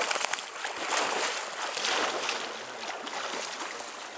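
Water sloshing and splashing as a person wades through knee-to-thigh-deep water, a steady churning that eases off near the end.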